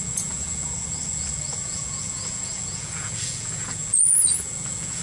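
A short, high-pitched, wavering squeak about three and a half seconds in, over a steady high whine. Earlier there is a quick run of soft, falling chirps and a single click.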